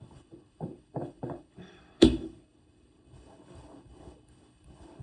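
Plastic mayonnaise squeeze bottle squeezed in several short squirts, the mayonnaise hard to squeeze out, then one sharp clack about one and a half seconds in, followed by a spoon faintly mixing the salad in a bowl.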